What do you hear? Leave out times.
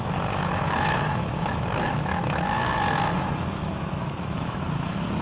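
Several off-road dirt bike engines revving hard and overlapping as they climb a steep, loose hill under heavy load, the pitch rising and falling again and again.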